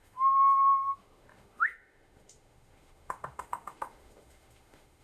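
A person whistling and clicking their tongue to catch a puppy's attention: a short rising whistle, a held whistled note of about a second, another short upward whistle, then a quick run of about seven tongue clicks a little past the middle.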